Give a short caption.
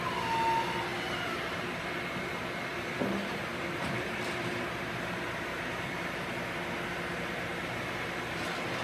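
The 2018 Bobcat S590 skid steer's 2.4 L four-cylinder diesel running steadily while the lift arms and bucket are worked and the machine is driven. A few brief knocks and a short squeak come through over the engine.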